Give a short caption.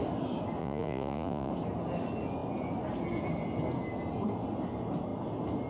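E233 series 7000-number electric train running slowly into a terminal platform as it brakes to a stop, heard from behind the cab. A steady rumble with thin, high squeals that come and go.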